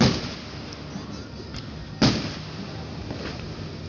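Aerial fireworks shells bursting: two loud booms about two seconds apart, each dying away slowly in echo, with a few faint pops between them.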